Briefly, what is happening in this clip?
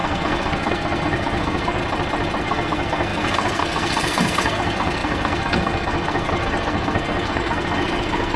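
Diesel engine of a JCB 3DX backhoe loader running steadily under load as the backhoe digs and swings soil into a tractor trolley.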